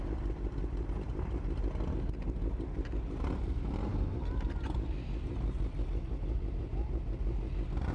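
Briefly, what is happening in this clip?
A group of cruiser motorcycles running and pulling away one after another, a steady low engine rumble throughout.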